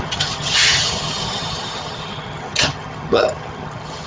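A small wind-up toy truck's spring motor whirring briefly and running down about a second in. A sharp click follows near the end, then a short hiccup-like vocal sound.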